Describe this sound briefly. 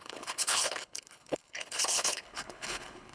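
Workshop handling noise on plywood: short scrapes, knocks and rubbing as parts are moved and worked.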